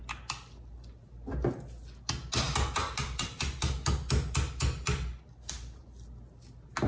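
A small hammer tapping the trigger group pin back into a Winchester SXP Defender shotgun's receiver. There is a quick run of about a dozen light, sharp taps, roughly five a second, over two and a half seconds, after a few faint clicks as the pin is started by hand.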